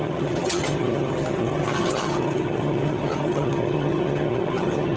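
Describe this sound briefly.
Utility knife and plastic smoothing card working vinyl wallpaper around fixture brackets: scattered small clicks and short scrapes, over a steady humming tone that lasts throughout.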